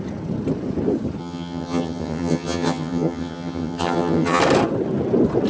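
Wind buffeting the microphone in an open aluminium fishing boat, with scattered short knocks and a louder brief rustle a little after four seconds in as a fish is handled in the landing net.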